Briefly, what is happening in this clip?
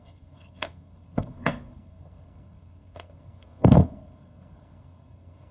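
Piston rings being worked off a diesel engine piston with ring expander pliers: scattered small metallic clicks and taps, rustling handling, and one louder knock late on.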